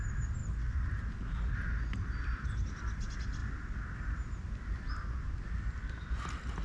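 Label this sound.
bird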